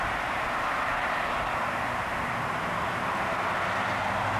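Stadler GTW diesel light rail train running, a steady rushing rumble with a low engine drone that grows stronger near the end.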